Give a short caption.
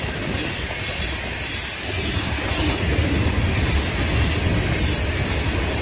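Freight cars of a Florida East Coast Railway rock train rolling past: the steady rumble of steel wheels on rail.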